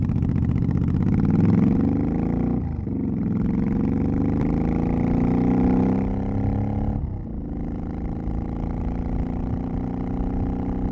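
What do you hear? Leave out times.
Suzuki Boulevard C50's V-twin running through Cobra Streetrod slip-on exhausts, heard close to the back of the bike, pulling up through the gears. The pitch climbs.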